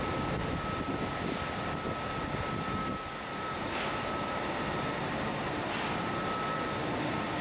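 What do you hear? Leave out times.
Steady running noise of chemical-plant machinery.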